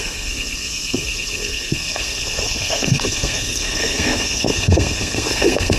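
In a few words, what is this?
kayak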